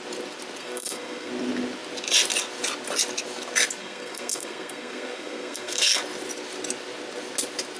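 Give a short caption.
A hand-held abrasive block rubbed along the edge of a paper dial face on a metal dial plate, trimming the paper flush to the rim.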